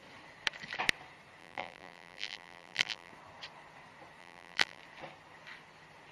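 Irregular light clicks and taps, about ten scattered through, over a steady hiss: a cat's paws and claws on a wooden floor as it walks.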